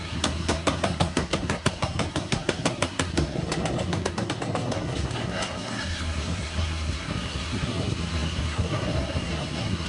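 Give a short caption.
Atlas Copco hydraulic breaker on a Caterpillar excavator hammering rock, a run of rapid, evenly spaced blows over the excavator's steady diesel engine drone.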